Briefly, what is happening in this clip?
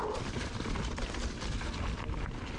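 Wind buffeting the camera microphone as a full-suspension Ibis Ripmo AF mountain bike descends a dirt singletrack at speed, its tyres rolling over the ground with frequent knocks and rattles from bumps.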